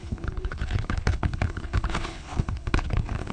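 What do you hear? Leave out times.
Fingertips tapping rapidly on a cardboard shipping box: a fast, continuous patter of taps with a few brief pauses.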